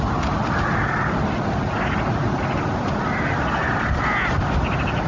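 A few short, harsh animal calls, one about a second in and a cluster between three and four and a half seconds in, over a steady low rumble.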